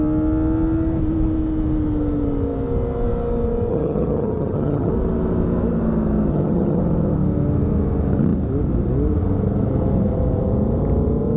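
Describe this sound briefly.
Sport motorcycle engine heard from on board while riding, over wind rush.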